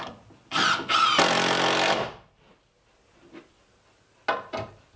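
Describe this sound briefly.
Cordless power drill driving screws into wooden 2x10 blocking in about a dozen short bursts, with brief pauses between them; the motor's pitch rises as each burst starts.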